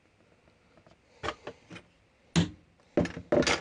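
Knocks from punching holes in gasket paper with a hollow punch over a wooden block: three light taps, then three loud, sharp strikes near the end.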